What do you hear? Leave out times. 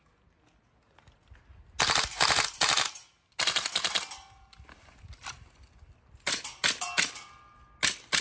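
Marksman K1A gas blowback airsoft rifle firing about nine short full-auto bursts, each a quick string of sharp cracks as the gas-driven bolt cycles, with pauses between bursts.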